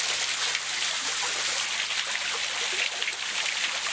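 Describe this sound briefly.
Small waterfall pouring into a pool: a steady rush of splashing water.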